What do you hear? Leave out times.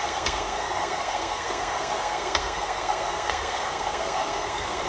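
Tilt-head stand mixer running steadily on low speed, its beater working a thick butter and powdered-sugar frosting in a metal bowl.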